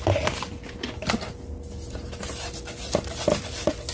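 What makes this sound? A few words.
handling noise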